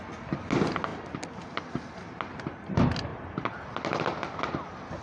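Aerial fireworks going off: several separate bangs, the loudest about three seconds in, and a quick run of sharp pops shortly after it.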